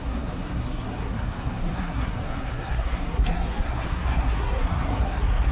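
Outdoor background sound: a steady low rumble with a few short, faint, high bird chirps, and a single knock about three seconds in.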